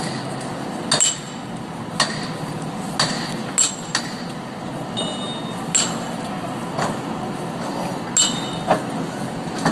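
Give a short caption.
Masons' hammers striking hand chisels on stone.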